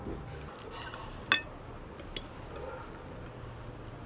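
Metal forks clinking and scraping on ceramic plates during a meal, with one sharp, ringing clink about one and a half seconds in and a few lighter ticks after it.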